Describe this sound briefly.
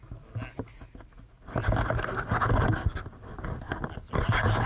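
Handling noise from a small action camera being picked up and repositioned.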